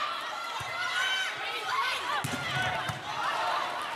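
Volleyball rally in a packed arena: the crowd shouts and cheers steadily, over a few sharp smacks of the ball on players' hands and arms. The loudest hit comes about two and a half seconds in.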